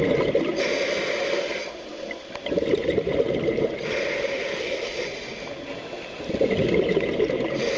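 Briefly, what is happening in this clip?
Scuba diver breathing through a regulator underwater.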